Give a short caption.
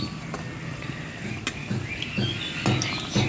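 Thekua dough frying in hot oil in a wok, a low sizzle under many short bird chirps.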